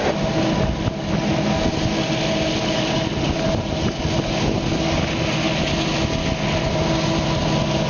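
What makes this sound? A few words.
diesel locomotive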